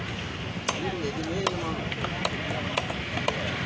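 Knife chopping fish on a wooden tree-trunk chopping block: about six sharp strikes, irregularly spaced, roughly every half second to a second.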